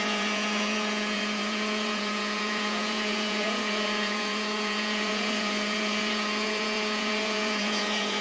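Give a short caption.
Countertop blender chopping chunks of ginger, garlic, lime and cucumber in a little water: after a few faint knocks.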